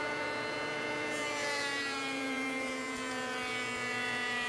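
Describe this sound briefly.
Electric hand planer.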